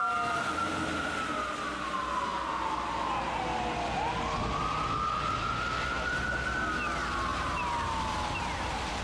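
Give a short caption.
The siren of a 2021 Spartan Gladiator/Smeal fire engine wailing on a call, its rising and falling sweeps overlapping.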